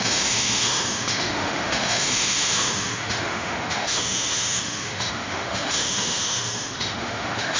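Yongxin GT1B7 automatic tinplate single slitter running: a steady low machine hum under repeated bursts of compressed-air hiss from its pneumatic sheet handling, coming about once every second or so.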